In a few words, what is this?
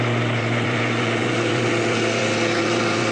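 vehicle engine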